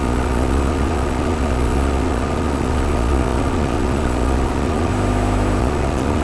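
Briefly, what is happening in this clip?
Aquarium filter pump running: a steady electric hum over a constant hiss of moving water.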